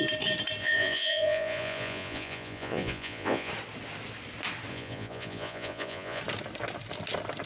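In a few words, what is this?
cooking pot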